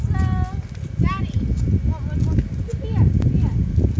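Wind buffeting the microphone as a rough, gusting low rumble. Over it come four short high-pitched calls: one level, one rising and falling, one wavering and one falling.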